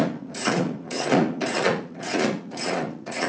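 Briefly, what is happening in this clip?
Half-inch ratchet worked in steady back-and-forth strokes.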